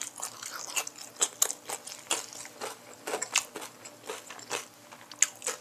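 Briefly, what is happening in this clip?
A person biting and chewing crispy fried chicken (Kyochon Red Combo drumsticks and wings) close to the microphone: a steady run of short, crisp crunches.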